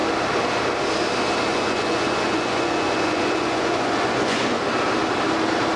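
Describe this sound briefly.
Narrow-gauge Lxd2 diesel locomotive's engine idling steadily.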